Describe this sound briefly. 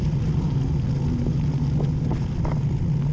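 Mountain bike rolling fast down a loose gravel and snow dirt road: tyres crunching over stones with clattering from the bike, and steady wind on the microphone.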